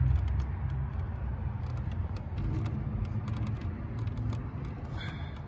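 Light clicks and rattles of the ignition coil's plastic electrical connector being handled and pushed back on, over a steady low rumble, with a short squeak about four and a half seconds in.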